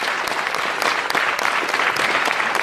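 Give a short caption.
Theatre audience applauding, a steady dense patter of many hands clapping.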